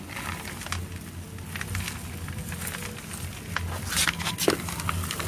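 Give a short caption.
Hands pressing and working coarse, dry potting medium around an adenium in a plastic pot.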